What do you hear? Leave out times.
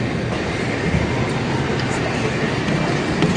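Steady background murmur of indistinct voices with occasional light ticks and clinks.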